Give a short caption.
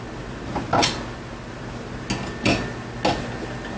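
About five light, separate metallic clicks and taps. They come from small steel screws and T-slot nuts being handled, and from a screwdriver driving a screw into a corner bracket on an aluminium extrusion frame.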